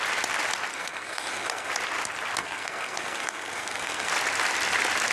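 Audience applauding. A single pair of hands close by claps sharply over the crowd, about three times a second, and stops about three and a half seconds in, while the general applause carries on.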